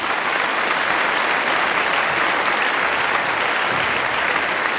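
Applause from a crowd of many people, steady in level, a dense mass of individual claps.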